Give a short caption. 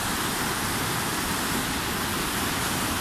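Muddy floodwater rushing down a roadside channel and spilling over broken concrete, a steady, even rush of water.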